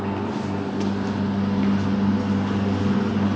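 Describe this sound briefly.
A steady low hum with a few faint taps of rubber-soled sneakers stepping on a tiled floor.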